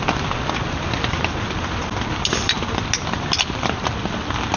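Heavy rain pattering steadily on tent fabric. About halfway through, an aluminium drink can is opened by its ring-pull: a short fizzing hiss followed by a few sharp clicks.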